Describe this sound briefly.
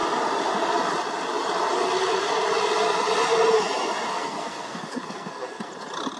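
Kubota M6040 SU tractor's diesel engine running steadily under load as it works through deep mud with its rear rotary tiller.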